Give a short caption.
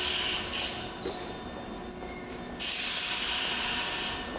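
Keisei 3300-series electric train braking to a stop at the platform: a few short hisses.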